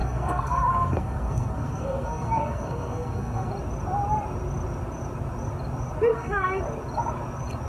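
Insects chirping steadily in the background: a constant high trill with faint pips repeating evenly. There is one sharp thump right at the start, and a few brief bits of distant voices, the loudest a short call about six and a half seconds in.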